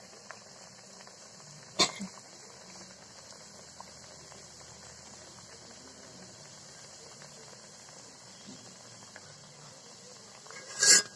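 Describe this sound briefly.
Hot oil sizzling steadily around triangular chicken pitha deep-frying in a wok, a quiet high hiss. A few loud, sharp pops stand out.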